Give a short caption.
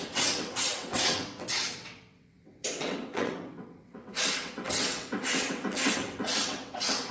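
Ratcheting wrench running nuts down onto the mounting bolts.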